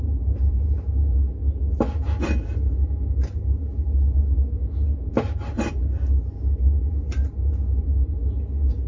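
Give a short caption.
Kitchen knife chopping on a wooden chopping board, cutting the hard stem parts off soaked black wood ear fungus.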